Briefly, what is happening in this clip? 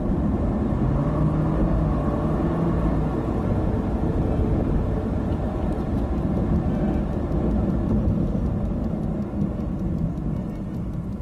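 Steady low rumble of motor traffic.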